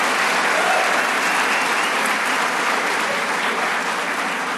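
Audience applauding: a dense, steady clapping that slowly dies down.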